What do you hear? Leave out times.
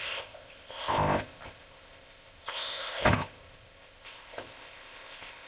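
A steady high-pitched insect drone, such as cicadas or crickets, with intermittent knocks and short bursts of hand-tool noise from building work.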